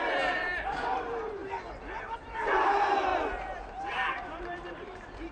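American football team's pre-game huddle cheer: many players shouting together in loud surges, the biggest shout about two and a half seconds in.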